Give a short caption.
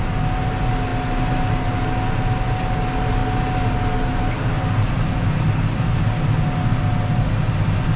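John Deere 6155R tractor's six-cylinder diesel engine running steadily under load as it pulls a plough, heard from inside the cab as a deep, even drone.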